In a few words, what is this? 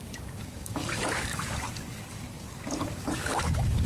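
water lapping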